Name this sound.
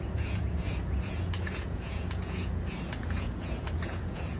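wiping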